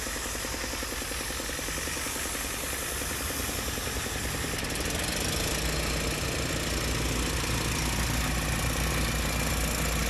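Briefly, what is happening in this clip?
Ford Super Duty truck engine working under load as it tows a heavy truck in low-range four-wheel drive.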